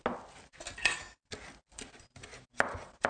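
Chef's knife chopping fresh mint leaves finely on a cutting board: irregular sharp knocks of the blade against the board, two or three to a second.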